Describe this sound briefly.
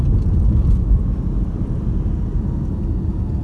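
Car pulling away from a standstill and driving along a city street, heard from inside the cabin.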